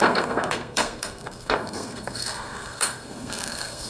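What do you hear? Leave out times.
Clear protective plastic film being peeled off a large TV screen: scattered sharp crackles and snaps of the plastic, with short stretches of rustling.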